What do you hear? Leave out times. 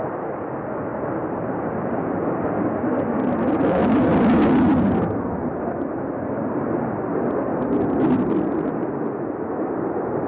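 Sukhoi Su-35 fighter jet flying a display.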